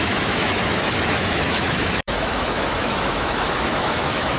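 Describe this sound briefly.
Floodwater rushing fast through a street, a steady loud wash of water.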